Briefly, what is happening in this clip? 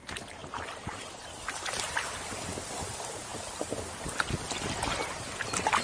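Inflatable kayak on the water.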